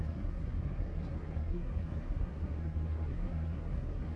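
Running noise of an Alexander Dennis Enviro400H MMC hybrid double-decker bus, heard from inside the cabin: a steady low hum.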